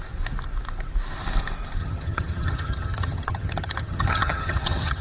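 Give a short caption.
Water splashing and dripping in quick, irregular ticks, over a low rumble of wind on the microphone.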